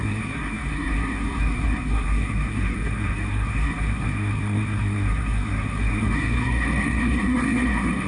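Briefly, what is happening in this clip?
Paramotor's two-stroke engine and propeller running, heard from on board. The engine note shifts up and down several times with the throttle.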